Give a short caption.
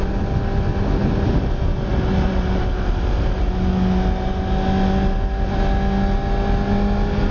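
Kawasaki Ninja ZX-6R 636's inline-four engine running at a steady cruise, its note creeping slightly higher, with wind rushing over the rider's helmet.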